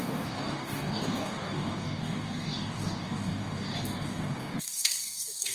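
Steady low rumbling outdoor background noise, which cuts off abruptly about five seconds in, giving way to a quieter, thinner hiss.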